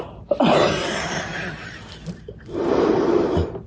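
A person breathing heavily: two long, breathy rushes of air, the first starting about half a second in with a sharp catch and fading out, the second about three seconds in.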